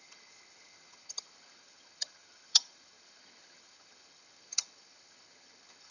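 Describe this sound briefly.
Sparse sharp clicks and snaps of a hobby knife working a thin sheet frame, scoring it and snapping the scored pieces off.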